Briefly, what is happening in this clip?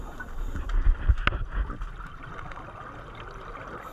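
Scuba diver breathing through a regulator underwater.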